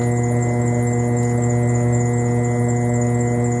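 Electric potter's wheel running, a steady even motor hum with several overtones, while the clay spins under the potter's dry hands.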